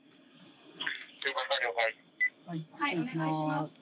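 Crew voices over a radio communications link, with one short beep a little past halfway.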